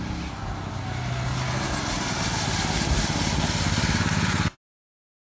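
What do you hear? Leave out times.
A mini bike's Predator 212cc single-cylinder engine running as the bike rides closer, growing steadily louder.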